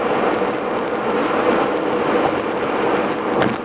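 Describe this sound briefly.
Steady tyre and road noise of a car cruising at highway speed.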